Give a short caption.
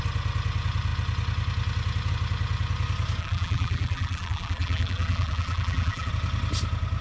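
A small vehicle's engine running steadily under way on a rough trail.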